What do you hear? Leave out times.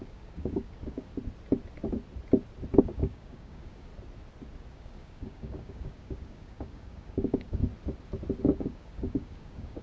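Muffled knocks and taps heard underwater by a GoPro inside a baited pinfish trap. They come in bunches of quick taps, with quieter gaps between.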